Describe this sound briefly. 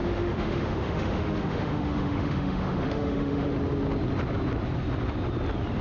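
Race car engine running hard on a track, its pitch sinking slowly.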